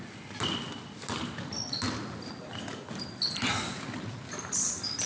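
Basketball dribbled on a hardwood gym floor: several sharp, irregularly spaced bounces that echo in the gymnasium, with a few short high squeaks from sneakers on the court.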